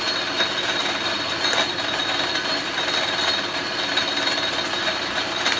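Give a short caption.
Restored Atlas metal lathe switched on and running in reverse, its quarter-horsepower GE motor driving the headstock in back gear with the power feed engaged: a steady mechanical running noise with a high whine.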